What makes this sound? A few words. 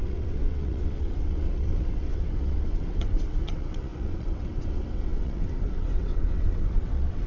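vehicle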